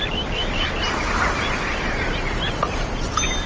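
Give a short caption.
Small birds chirping now and then over a steady outdoor background hiss.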